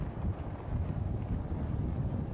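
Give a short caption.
Wind buffeting the microphone of a camera on a moving mountain bike, a steady low rushing with the rolling noise of the tyres on paved and dirt paths.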